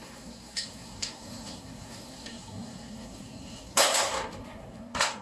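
Iron tools and metal pieces clinking and clattering as they are handled: a few light clinks, then a louder clatter about four seconds in and two short clanks near the end.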